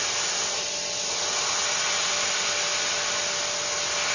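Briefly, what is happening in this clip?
Airbrush spraying paint, a steady high hiss of compressed air.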